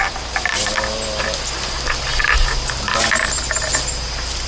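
Light clicks and rustles of PVC pipe fittings and an air release valve being handled and fitted together, over a steady high insect drone.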